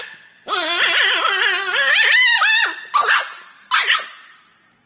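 Poodle giving a long, high-pitched snarling yowl whose pitch keeps wavering up and down, then two short rough barks a little past halfway before falling quiet.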